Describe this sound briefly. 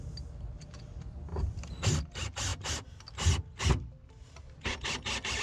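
Cordless drill driving screws through a plastic seat-base plate into the plywood boat floor, in three short runs of rapid clicking.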